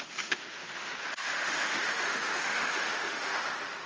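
Audience applause: a few separate claps at first, building into steady clapping about a second in, then thinning out near the end.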